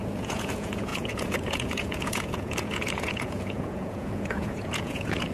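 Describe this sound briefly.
Tissue paper and a plastic zip-lock bag handled and pressed shut: a run of small crinkles and clicks.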